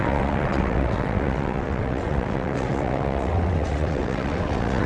Toulouse, France - crossing under the highway
in the centre of the pedestrian crossing under the highway
Captation : ZOOMH6
France métropolitaine, France, 30 January 2022